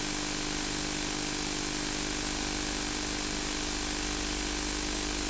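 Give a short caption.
Steady tape hiss with a constant low hum and buzz, unchanging throughout: the empty audio track of an old VHS recording.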